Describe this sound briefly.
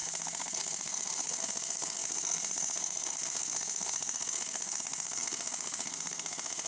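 Meccano toy steam engine with a vertical boiler running steadily at speed: a rapid, even chuffing clatter from the cylinder and crank, with a steady hiss over it.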